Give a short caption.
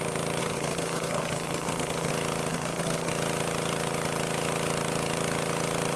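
H5.5AK150 high-pressure breathing-air compressor, driven by a small four-stroke petrol engine, running steadily while it pumps air into a scuba cylinder.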